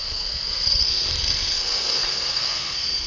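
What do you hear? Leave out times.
Radio-controlled model helicopter in flight, its motor and rotors making a steady high whine whose pitch drifts slightly up and down as it manoeuvres, over a low rumble.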